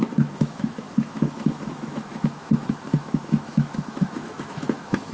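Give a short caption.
Fingertips patting and pressing play dough flat against a wooden tabletop.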